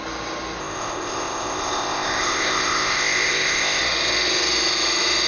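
Negative rake box scraper cutting the bottom of a spinning box lid on a wood lathe: a steady scraping hiss of the edge taking off fine shavings, growing louder about one and a half seconds in, over the lathe's steady hum.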